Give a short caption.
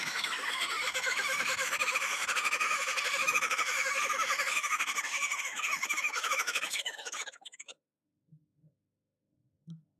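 A group of green woodhoopoes cackling together in a loud, rapid chattering chorus, their territorial call.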